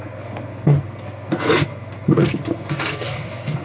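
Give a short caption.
A trading card hobby box being handled on a tabletop: the cardboard box rubs and slides, with scattered knocks.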